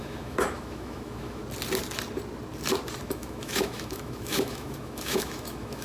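Chef's knife slicing green onions on a plastic cutting board: a slow, even run of sharp knocks of the blade on the board, about eight in all, a little under one a second.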